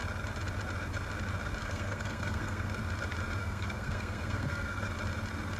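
Steady low engine drone at a constant speed, with a faint steady high tone above it.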